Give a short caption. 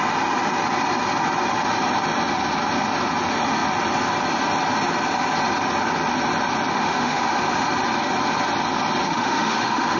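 Hand-held gas torch running on kitchen LPG, burning with a steady hiss as its flame heats a melting dish of gold.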